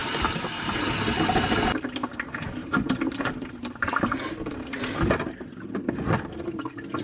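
Water running down through a sink's drain tailpiece into a bucket, a steady rush that cuts off abruptly about one and a half seconds in. Then uneven dripping and trickling into the bucket as the water works slowly down the tailpiece, which is the slowest, most clogged part of the drain.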